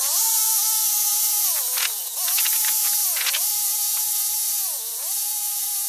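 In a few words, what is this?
tractor engine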